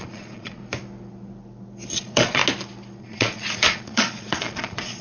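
Scattered light clicks and taps of hands handling a book and its disc, most of them in the second half, over a faint steady low hum.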